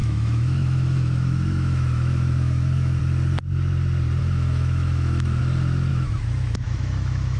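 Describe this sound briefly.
Triumph Street Triple 675's three-cylinder engine with an aftermarket Arrow exhaust, running at low revs as the bike rolls slowly on a wet road.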